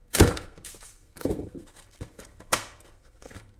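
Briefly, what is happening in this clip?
Stiff clear plastic clamshell packaging being cut and pulled apart by hand: a run of irregular sharp cracks and snaps.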